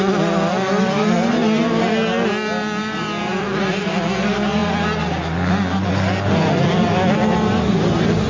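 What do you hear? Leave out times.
A pack of motocross bikes racing, many engines revving up and down together as the riders accelerate through the corners.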